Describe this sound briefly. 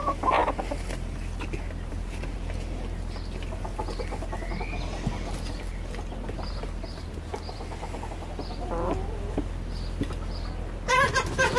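Chickens clucking: soft scattered clucks.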